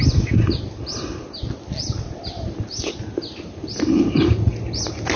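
A small bird chirping over and over, short downward-sliding calls about two a second, faint. Low rustling comes near the start and again about four seconds in, and a sharp click sounds just before the end.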